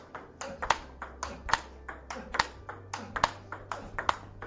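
A table tennis rally: celluloid-type balls struck by rubber-faced bats and bouncing on the table, in a steady rhythm of sharp clicks, about four or five a second. It is a forehand topspin (loop) drill against balls placed to small, unpredictable spots.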